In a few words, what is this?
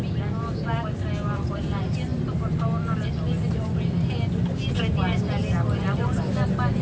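voices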